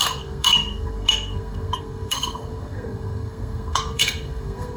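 A spoon clinking against a glass measuring cup as tahini is scraped out of it into a glass bowl: five sharp clinks about half a second apart, the loudest in the middle, then a pause and two quick clinks near the end.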